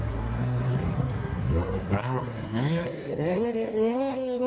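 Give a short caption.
A car engine rumbling low.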